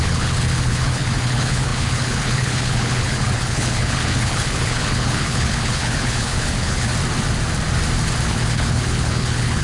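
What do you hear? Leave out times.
Cummins ISC six-cylinder diesel of a Kenworth T350 truck droning under way, heard inside the cab, over a steady noise of heavy rain and spray on the cab and windscreen.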